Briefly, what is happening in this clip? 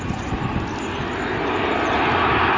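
Airbus A321 airliner's jet engines on final approach.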